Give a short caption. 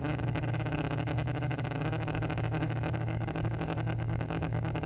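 Quadcopter motors and propellers running in flight.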